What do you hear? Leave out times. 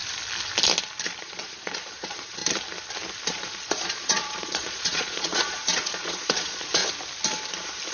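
Snails in their shells sizzling in hot oil in a steel wok while a metal spatula stirs them, scraping and knocking against the wok and shells many times.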